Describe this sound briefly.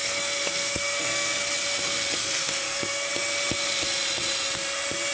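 Electric angle grinder with a thin cutting disc cutting through the weld between a hydraulic tipper cylinder's eye bracket and its tube. It gives a steady motor whine that dips slightly in pitch now and then, over a high grinding hiss.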